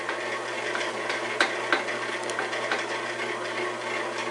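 Cuisinart bread machine's motor running steadily, turning the kneading paddle to mix the bread ingredients, with a few light clicks about one and a half to three seconds in.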